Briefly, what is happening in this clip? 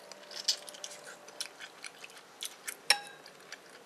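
A metal spoon and chopsticks clicking and clinking against ceramic bowls, with chewing.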